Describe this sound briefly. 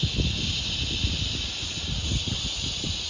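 Insects buzzing in a steady, high-pitched chorus, with irregular low rustling and knocking underneath.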